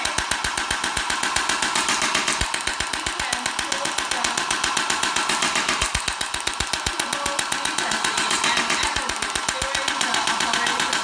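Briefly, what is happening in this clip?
Electromagnetic shockwave therapy handpiece firing pulses into the shoulder: a rapid, even train of sharp clicks.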